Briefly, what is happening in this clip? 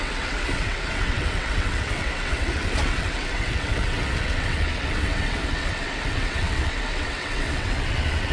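Passenger train running: a steady rumble with a faint high whine over it.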